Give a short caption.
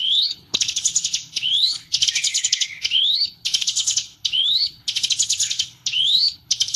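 Hill prinia (ciblek gunung) calling over and over.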